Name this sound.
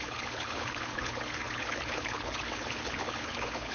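sluice water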